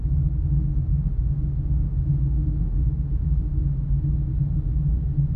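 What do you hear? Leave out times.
Motor ship's engines running under way, heard from the deck as a steady low rumble with an even, unchanging hum.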